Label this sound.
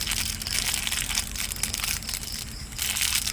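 plastic bag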